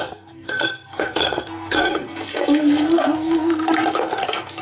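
Ice cubes dropped into a tall drinking glass, clinking sharply against the glass several times over the first two seconds. Then water is poured over the ice, a steady pouring sound as the glass fills.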